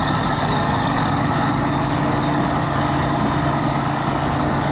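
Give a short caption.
Caterpillar D9L bulldozer's diesel engine working hard under load as it tows a stuck Jeep out of a mud pit.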